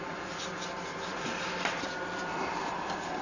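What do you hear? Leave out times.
Cloth rag rubbing over a motorcycle's chrome handlebar and headlamp housing in repeated short wiping strokes.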